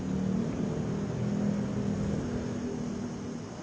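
A steady low engine hum made of a few even tones, fading away in the last second or so.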